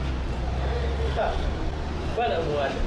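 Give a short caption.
Short voice sounds from men over a steady low background rumble.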